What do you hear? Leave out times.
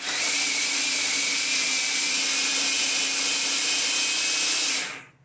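Food processor motor running steadily with a high whine, blending cream cheese and eggs.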